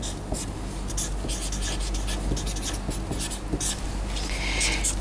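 Felt-tip marker writing on paper: a series of short, faint scratchy strokes, over a low steady hum.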